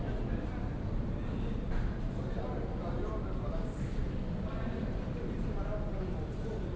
paris, rer station, val de fontenay
in as subway station - train leaves, another arrives
cityscapes international: socail ambiences and topographic field recordings